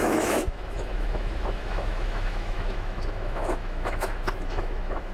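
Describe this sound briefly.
Close-miked slurping and chewing of instant noodles.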